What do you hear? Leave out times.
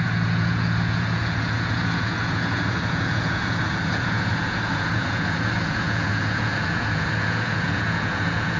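Chevrolet Silverado pickup's engine idling steadily.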